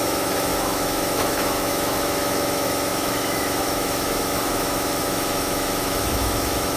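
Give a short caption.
A steady mechanical hum of a running motor, even throughout.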